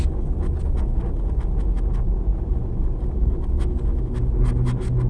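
Soft-bristled paintbrush working almost-dry black paint onto canvas fabric in short, quick strokes for a dry-brush shadow: a string of faint scratchy brushing ticks over a low steady hum.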